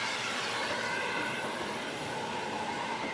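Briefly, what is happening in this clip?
Passenger coaches of a heritage steam train rolling past at close range, their wheels clattering over the rail joints with some wheel squeal.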